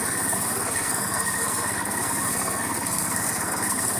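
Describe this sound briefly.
MTD B135 ride-on lawn tractor running steadily while mowing grass, its engine and cutting deck heard from the driver's seat.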